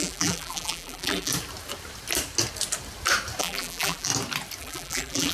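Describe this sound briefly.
Clear slime made from glue and boric acid activator squelching and popping wetly as hands knead it in a steel bowl with liquid.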